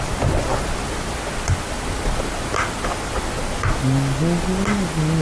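Sharp plastic and cardboard clicks, five of them about a second apart, as the toy helicopter's packaging seals and insert are worked loose by hand. A man hums low from about three and a half seconds in.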